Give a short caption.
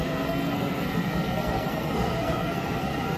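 Taiwan Railways EMU900 electric commuter train (set EMU916) pulling out of an underground station platform and accelerating away. The wheels rumble on the rails under an electric motor whine whose tones rise in pitch as it gathers speed.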